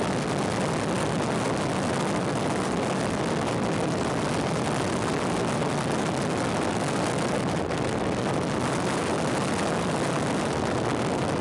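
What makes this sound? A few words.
wind noise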